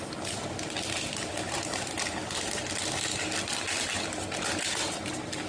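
A pot of sinigang soup boiling, with irregular bubbling pops and crackles over a low steady hum. The pops grow busier in the middle.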